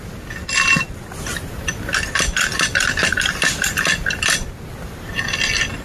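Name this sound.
metal rod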